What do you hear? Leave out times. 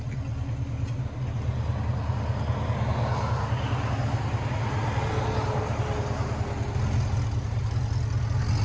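2008 Chevrolet Corvette V8 with long-tube headers, high-flow cats, an X-pipe and turndown exhaust, rumbling at low revs with a couple of brief swells.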